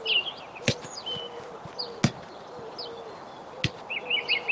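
Three sharp kicks of a football, the middle one loudest, with small birds chirping faintly throughout.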